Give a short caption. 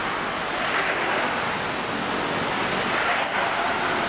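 Locomotive-hauled passenger train passing close at speed, its coaches' wheels rumbling and clattering over the rails.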